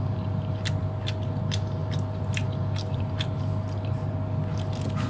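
A metal fork clicks and scrapes against a waxed-paper wrapper as pieces of rice noodle roll are speared, about a dozen short sharp clicks over a steady hum.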